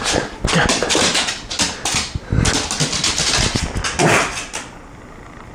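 A small poodle-type dog, frustrated, letting out a rapid run of short, noisy huffs and yelps that stops about five seconds in.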